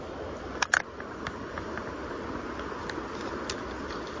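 Steady rushing of a small rocky stream flowing over stones, with a few sharp clicks in the first second or so.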